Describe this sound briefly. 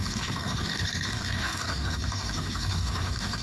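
Miniature live-steam traction engine running: a rapid, even patter of exhaust beats and mechanical clatter from its working parts.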